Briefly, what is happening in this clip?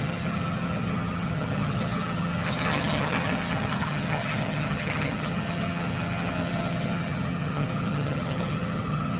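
Hitachi Zaxis 350LCN crawler excavator's diesel engine running steadily under hydraulic working load, its note strengthening and easing a few times as the machine digs.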